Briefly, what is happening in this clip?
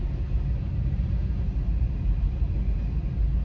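Low, steady rumble of a freight train rolling past a grade crossing, heard muffled from inside a car.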